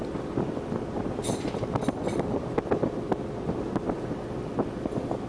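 Working deck of a tuna longline fishing boat at sea: a steady low rumble of machinery and wind, with a dozen or so sharp, irregular clanks and knocks of gear being handled.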